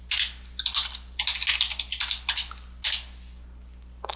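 Typing on a computer keyboard to enter login details: a run of quick, irregular keystrokes that stops about three seconds in, with a few faint clicks near the end.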